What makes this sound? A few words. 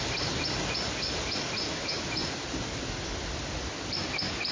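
bird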